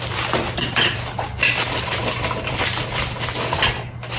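Fingertips rubbing and patting glued decoupage paper down onto a wooden charcuterie board: a quick, faint run of scratchy rubs and light taps. A steady low hum lies underneath.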